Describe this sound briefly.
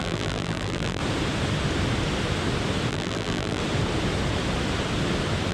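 Steady rushing noise of wind buffeting the camera's microphone.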